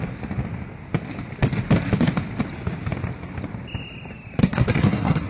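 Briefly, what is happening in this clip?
Aerial fireworks display: shells bursting in repeated volleys of deep booms and sharp crackling, several reports close together in each volley.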